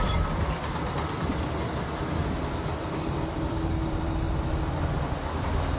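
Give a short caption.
Heavy diesel engine of earthmoving machinery running steadily.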